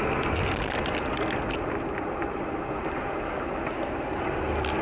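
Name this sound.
car crash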